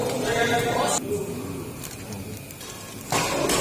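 Voices echoing in a sports hall: a drawn-out call or shout in the first second, then a lull, with noise picking up suddenly about three seconds in as play resumes.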